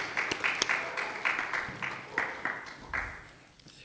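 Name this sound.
applause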